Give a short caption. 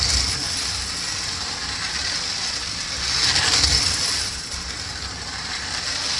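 Marx Commodore Vanderbilt toy locomotive running laps on tin-plate track, its motor and gears whirring and its wheels clattering.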